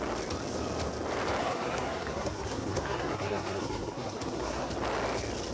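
Wind buffeting the microphone and water rushing and splashing past the hull of a Hobie Cat 16 catamaran sailing at speed. The noise is loud and steady, with a surge of spray about five and a half seconds in.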